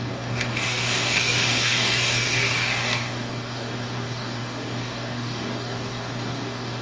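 Innokin Plex vape tank's mesh coil firing at 60 watts as a draw is pulled through it: a steady hiss starting about half a second in and lasting about two and a half seconds. A steady low hum runs underneath.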